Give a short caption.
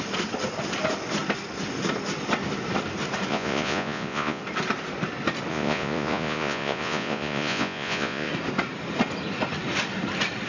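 Steam tank locomotive and its train of carriages running past, with a steady repeating beat.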